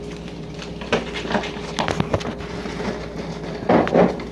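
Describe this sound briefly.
Plastic dog food bag crinkling and crackling as a small dog rummages with its head inside it, in irregular sharp crackles.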